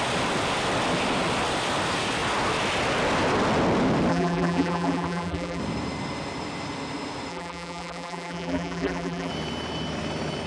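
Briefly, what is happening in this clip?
Carrier jet at full power launching off the catapult.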